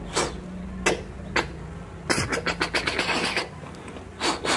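Plastic toy guns being handled and worked: a few separate clicks, then a fast run of clicks lasting about a second, and a short hissing burst near the end.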